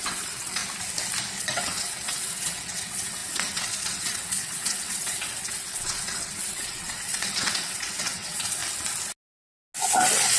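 Sliced onions and green chillies frying in coconut oil in a non-stick pan: a faint steady sizzle with occasional small crackles. Near the end the sound drops out for a moment, then comes back louder as a wooden spatula stirs the pan.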